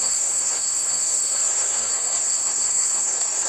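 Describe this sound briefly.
Steady, high-pitched chorus of insects, with a fine pulsing texture.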